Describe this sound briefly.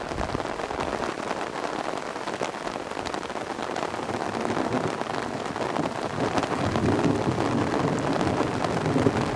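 Steady rain falling on a pond and meadow grass: an even hiss with the fine patter of drops throughout.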